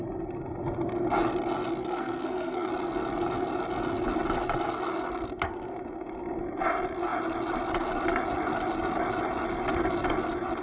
R. Jaguaré - Jaguaré, São Paulo - SP, 05344-030, Brazil - DEPi – Descida da Rua Jaguaré de bicicleta
Este áudio faz parte da oficina de representações do grupo de estudos Devaneios Experimentais e Poéticas Imaginativas (DEPI). A proposta é registrar os sons característicos do “lugar” de cada participante da atividade, refletindo sobre os sentidos explícitos e implícitos emanados por aquele local.
Parte-se do entendimento da bicicleta como lugar. Assim, coloca-se em relevo a relação pessoal com a bicicleta em sua aproximação com o corpo sensível, afinado com as vibrações e sons produzidos pela máquina em uso. Para acentuar estes rangidos, cliques, vibrações e ruídos, e evitar outros sons intensos provenientes da cidade, foi improvisado um microfone de contato afixado ao seat tube (tubo do selim). O resultado é uma representação da imagem sensorial que informa a pilotagem quase em nível subconsciente. Pertencente simultaneamente aos domínios sonoro e tátil em sua experiência direta, aqui traduz-se no domínio sonoro em sua redução enquanto representação.
Região Sudeste, Brasil, 3 September 2021, 17:20